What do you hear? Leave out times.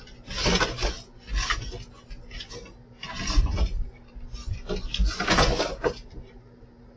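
Scuffle between a cat and a coyote on a wooden porch deck: a string of short rustling, scraping bursts and dull bumps, irregularly spaced, over a faint steady hum.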